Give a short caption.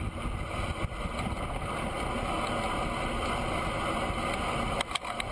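Wind rushing over a handlebar-mounted camera on a road bike riding at speed, mixed with tyre and road noise.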